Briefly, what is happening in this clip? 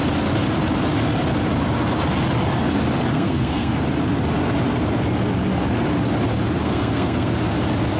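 Dirt track race car engines running at speed as the cars lap the track. The engine note rises and falls as the cars come round and pass by.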